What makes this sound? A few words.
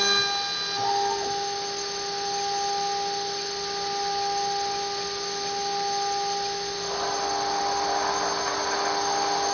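spindle motor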